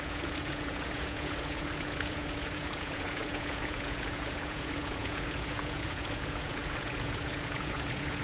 Nangang District, Taipei - In the park
Fountains and motor noise, Rode NT4+Zoom H4n